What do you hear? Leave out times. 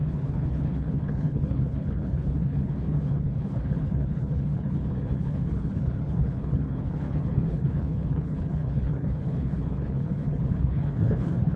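Car driving, heard from inside the cabin: a steady low rumble of engine and tyres on the road.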